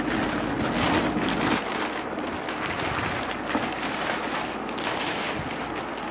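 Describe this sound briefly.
Clear plastic wrapping bag crinkling and rustling as it is pulled off a new electric water heater.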